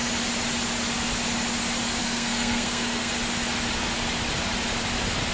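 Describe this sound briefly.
Large vertical band sawmill running steadily with a constant hum, its blade sawing lengthwise through a jackfruit log.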